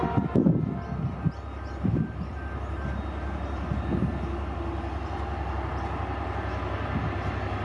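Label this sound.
locomotive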